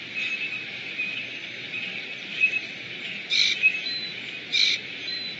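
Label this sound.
frog chorus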